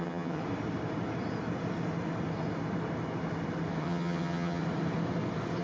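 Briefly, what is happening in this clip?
Harbour tug's diesel engines running steadily, a low even drone with a constant hum.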